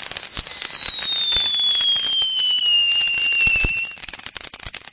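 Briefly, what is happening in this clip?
Electrical Shock ground firework fountain burning with dense crackling under a loud whistle.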